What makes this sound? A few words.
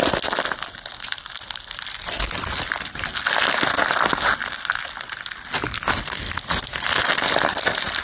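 slime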